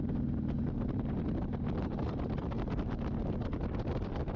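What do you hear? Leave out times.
Motorcycle engine running steadily while riding, with heavy wind noise on the microphone.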